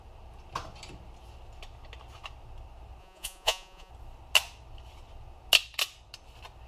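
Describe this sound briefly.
Plastic laptop battery pack casing being pried apart with pliers: a string of sharp cracks and snaps.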